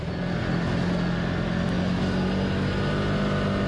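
Can-Am Commander 1000 side-by-side's V-twin engine running steadily while driving, heard from the driver's seat, with tyre noise from the gravel trail.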